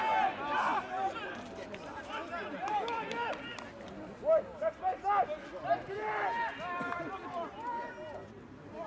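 Rugby players shouting short calls to each other across the pitch during open play, several voices overlapping, with the loudest shouts about halfway through.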